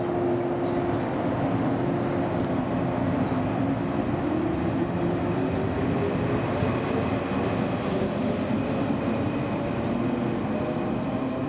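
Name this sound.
electric train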